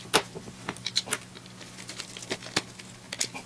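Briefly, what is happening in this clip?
Hands handling and fitting together the plastic housing and cable reel of a ClineFinder temperature probe.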